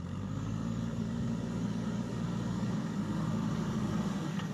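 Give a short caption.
JCB 3DX Super backhoe loader's diesel engine revving up under load and settling back several times as the front bucket works a pile of soil.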